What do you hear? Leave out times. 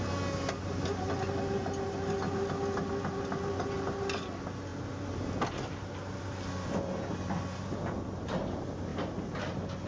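Hyundai Robex 290LC-3 excavator's diesel engine running steadily while the machine travels and turns on its steel tracks.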